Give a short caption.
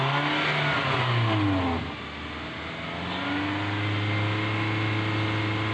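A Toyota Innova's engine runs at steady, raised revs while its exhaust pours white smoke during a carbon-cleaning treatment, as the carbon burns off.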